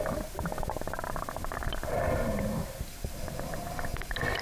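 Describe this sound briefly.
Underwater sound picked up by a camera submerged in a lake: a muffled rumbling and gurgling, with many small clicks and crackles scattered through it.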